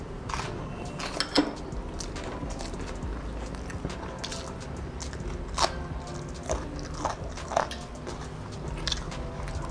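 Close-up eating sounds: chewing of hand-mixed rice and spinach, with several sharp crunching bites, some into raw long green chillies.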